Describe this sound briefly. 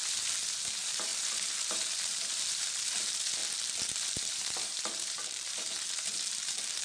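Cashew nuts and raisins frying in hot coconut oil.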